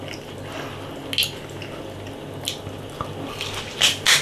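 A person eating a crispy battered chicken chunk close to the microphone: quiet, wet chewing and mouth sounds, with three sharp clicks close together about four seconds in.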